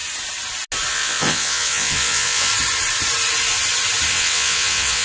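Steady hiss of running water from a garden hose pouring into a sump basin, filling it to test the sump pump. The sound cuts out for an instant about a second in, then carries on a little louder.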